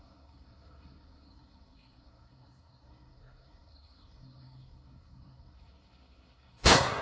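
A single shot from a Citadel Boss 25 semi-automatic 12-gauge shotgun about six and a half seconds in, sharp and loud, its echo tailing off over the next second.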